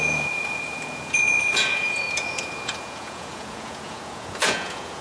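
Light metallic clicks and clinks with a thin steady ringing tone as the floor jack slowly lowers the Jeep's rear axle away from a coil spring held in spring compressors. One sharp metallic clink comes about four and a half seconds in and is the loudest sound.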